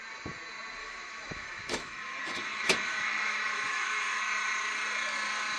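A school fire alarm sounds a steady, continuous buzzing tone, which the uploader says is malfunctioning. It grows louder about two and a half seconds in. Over it come soft footsteps about once a second and two sharp clacks, about two and three seconds in.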